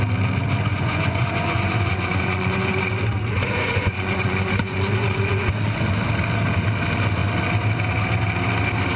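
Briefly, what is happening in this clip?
The electric drive of a modified Power Wheels racing kart, heard onboard at speed.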